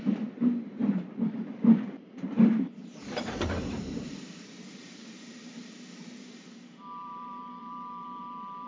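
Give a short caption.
Steam locomotive puffing slowly in a run of soft chuffs.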